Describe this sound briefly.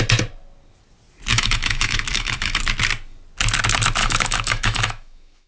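Fast typing on two keyboards in turn, an Aula F2088 mechanical keyboard and another keyboard, played for a side-by-side comparison of their key sound.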